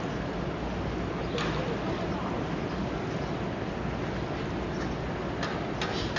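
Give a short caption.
Steady rushing outdoor ambience of ocean surf and wind.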